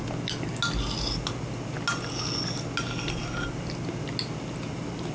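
Metal spoon clinking and scraping against a ceramic bowl while scooping porridge: about five sharp clinks, each with a brief ring, over a faint steady low hum.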